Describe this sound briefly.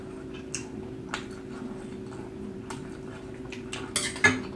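Metal chopsticks and a spoon tapping and clinking against bowls: scattered light clicks.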